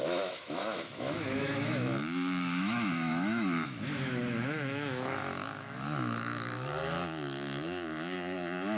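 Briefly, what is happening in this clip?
Enduro motorcycle engine revving hard, its pitch rising and falling again and again as the throttle is worked.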